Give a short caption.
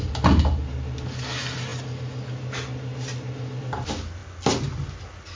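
Cordless drill driving a screw into plywood.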